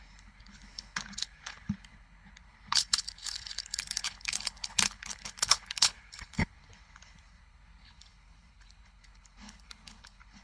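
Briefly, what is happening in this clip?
Plastic candy packaging being handled and torn open.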